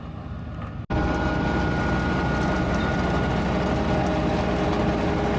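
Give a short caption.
Grimme Varitron 220 self-propelled potato harvester running while lifting potatoes: a steady engine drone with the hum of its machinery.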